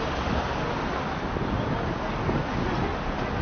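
Steady city traffic noise from a busy road, a dense even rumble with faint voices of passing pedestrians mixed in.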